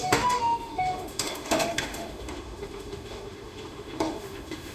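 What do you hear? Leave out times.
Just-boiled water poured from a saucepan into an open aluminium pressure cooker of mutton fried dry in ghee, splashing in as the water for the gravy. A slotted spatula stirs and knocks against the cooker several times.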